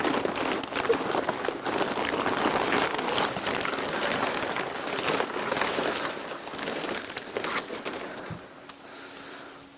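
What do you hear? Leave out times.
Dry compressed alfalfa hay being broken up by hand into a bucket: irregular crinkling and rustling as the crumbly bottom of the bale comes apart in small bits.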